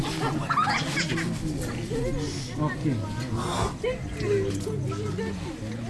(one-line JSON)
{"title": "Malampa Province, Vanuatu - Kava bar in the evening", "date": "2011-08-08 20:30:00", "description": "Men sitting and drinking Kava, chatting and spitting as they do every evening", "latitude": "-16.32", "longitude": "168.01", "altitude": "23", "timezone": "Pacific/Efate"}